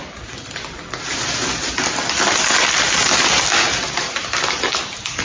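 Thin plastic packaging crinkling and rustling as grocery packets are handled and rummaged through, in an irregular run of crackly rustles starting about a second in.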